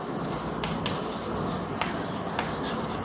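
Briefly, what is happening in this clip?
Chalk writing on a blackboard: a faint, steady scratching broken by several sharp taps as the chalk strikes the board.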